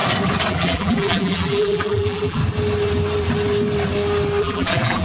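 A Hitachi hydraulic excavator works with its diesel engine running steadily, under a steady whine that breaks off now and then. Scrapes and knocks come every so often as the bucket digs into rocky soil.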